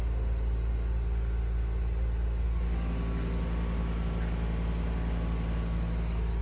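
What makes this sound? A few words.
truck engine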